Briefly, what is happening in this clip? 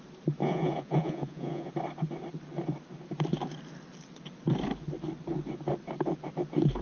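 Pencil scribbling and shading on lined paper right next to the microphone: runs of rapid back-and-forth strokes with short pauses between.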